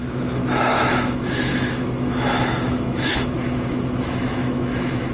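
A person breathing heavily in faint, uneven breaths, with one sharp intake of breath about three seconds in, over a steady low electrical hum.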